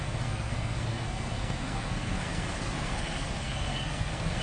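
Heavy rain pouring steadily, an even rushing hiss.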